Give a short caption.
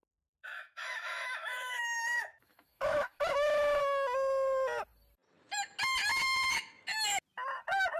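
Roosters crowing one after another.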